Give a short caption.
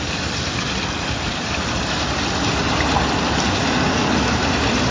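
Steady trickling and lapping of swimming-pool water.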